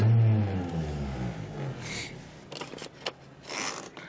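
Mazda 6 engine revved with a throttle blip, heard from inside the cabin, its pitch falling back toward idle over about two seconds. Then come several short clicks and scrapes of a plastic dashboard air-vent louver being turned by hand.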